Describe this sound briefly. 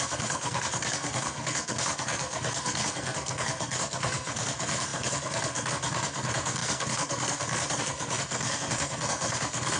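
Speed bag on an Everlast gyro swivel being punched continuously, a fast, unbroken rattle of the bag rebounding off the wooden board. It starts abruptly.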